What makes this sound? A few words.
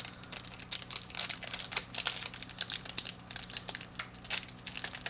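foil wrapper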